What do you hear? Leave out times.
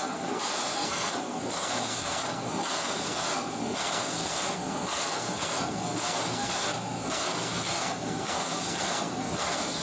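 A standing C11 steam tank locomotive hissing steam, the hiss swelling and fading in a regular pulse.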